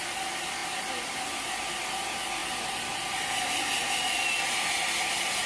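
Handheld hair dryer running steadily, a constant motor whine over rushing air, getting a little louder about three and a half seconds in.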